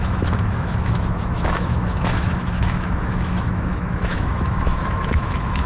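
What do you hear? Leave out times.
Footsteps on a rocky dirt trail, an irregular run of small knocks and scuffs as the camera is carried along.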